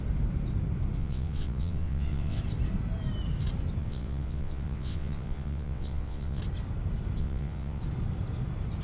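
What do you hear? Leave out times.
Distant Boeing 787 jet engines running at low power as the airliner taxis and lines up on the runway, a steady low rumble.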